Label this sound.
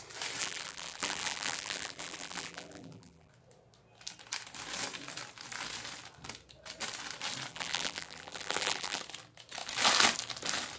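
plastic bag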